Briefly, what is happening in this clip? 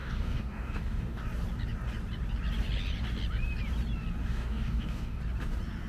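Birds calling in short scattered notes.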